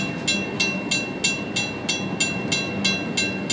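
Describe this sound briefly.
A WCH mechanical crossing bell ringing with steady, even strokes, over the rolling rumble and clatter of empty freight hopper cars passing on the rails.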